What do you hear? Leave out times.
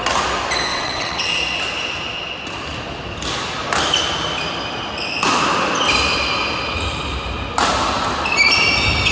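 Badminton play across several courts of a large hall: rackets striking shuttlecocks in sharp knocks, and court shoes squeaking in short high chirps on the court mats, echoing around the hall.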